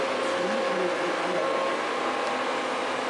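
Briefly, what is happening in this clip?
Hyupshin Drill Master CNC gantry drilling machine running: a steady loud mechanical hum and hiss with a constant whine of fixed pitch.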